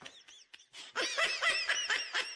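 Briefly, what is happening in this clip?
Men laughing in quick repeated pulses.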